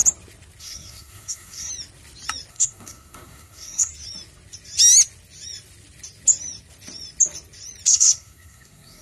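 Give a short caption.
Male olive-backed sunbird calling in short, high chirps and sharp sweeping notes.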